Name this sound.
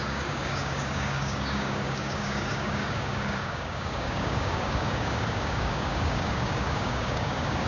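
creek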